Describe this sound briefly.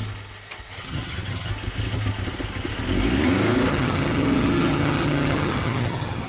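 Subaru Impreza WRX (GC8) flat-four engine starting from cold after sitting unused for half a year.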